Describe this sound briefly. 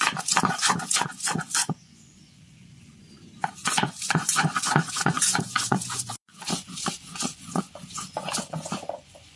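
Stone roller crushing and grinding garlic cloves and ginger on a flat grinding stone (sil-batta).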